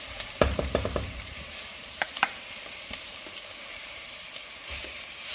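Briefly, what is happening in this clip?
Onions and tomato paste frying in oil in a steel pot, sizzling steadily, with wooden-spoon stirring and knocks against the pot.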